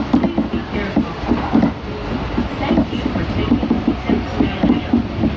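Kintetsu electric train running, heard from inside the passenger car: a steady running rumble with many short, irregular knocks from the wheels on the rails.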